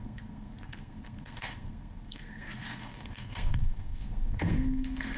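A knife being worked into the shrink-wrap film on a plastic CD jewel case. Scattered clicks and taps of blade and hard plastic, joined by a soft rustle of the film from about halfway; the loudest click comes near the end.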